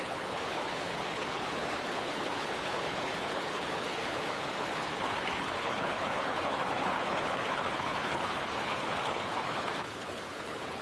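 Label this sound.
rain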